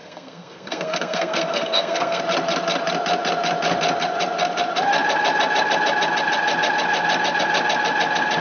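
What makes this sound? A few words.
sewing machine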